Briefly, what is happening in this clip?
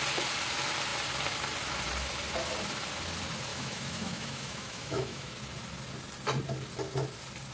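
Wet green vegetable leaves hit a hot wok and set off a loud sizzle that starts suddenly and slowly dies down.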